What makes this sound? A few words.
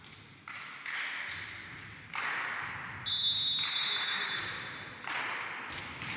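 volleyball match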